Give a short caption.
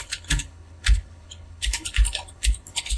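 Computer keyboard typing: quick keystrokes in irregular bursts with short pauses between them.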